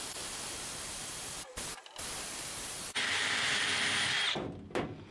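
Power drill drilling out a rivet in a metal pack-frame stay. It runs in two spells with a short pause between them, then a third, louder spell with a thin high whine, and winds down about four and a half seconds in.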